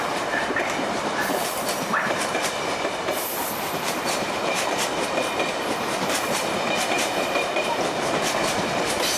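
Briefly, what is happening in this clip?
Amtrak Amfleet passenger coaches roll past at speed, with a steady rumble of wheels on rail and clicking over the rail joints.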